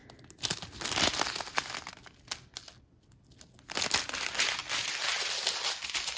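Small plastic bags of diamond-painting drills crinkling as they are handled and shuffled, with a short pause about three seconds in.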